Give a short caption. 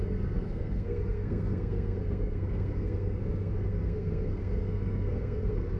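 Class 153 single-car diesel multiple unit running steadily at speed, heard from inside its rear cab: an unbroken low rumble of the underfloor diesel engine and the wheels on the rails.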